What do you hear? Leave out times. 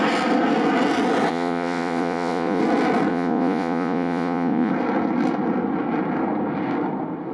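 Fighter jet engine noise during an airshow display pass.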